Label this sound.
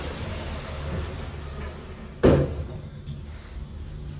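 elevator door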